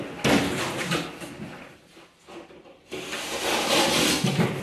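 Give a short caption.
Handling noise from working with a piece of plasterboard: a few sharp knocks and a stretch of scraping.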